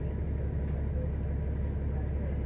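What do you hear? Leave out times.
City bus engine idling, heard from inside the passenger cabin.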